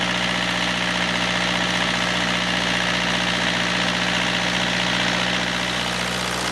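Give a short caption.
Kubota V2203 four-cylinder diesel engine idling steadily at low speed.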